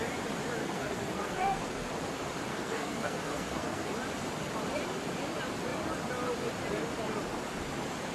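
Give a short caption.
Steady rushing of a waterfall pouring down rock slabs, an even white-noise wash with no change in level.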